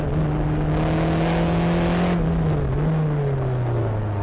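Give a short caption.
Open-wheel single-seater race car's engine heard close up from the cockpit, revving up hard and dropping back again and again as it accelerates and slows through a cone slalom.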